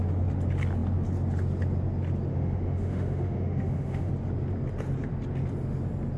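A steady low machine hum at an unchanging pitch, with a few faint short ticks over it.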